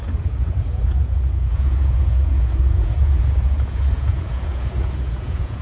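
Wind buffeting the camera microphone: a loud low rumble without any clear pitch, swelling to its strongest about midway.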